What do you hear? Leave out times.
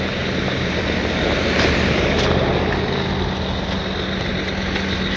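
Footsteps crunching in snow, with scattered scrapes and clicks, over a steady low engine hum.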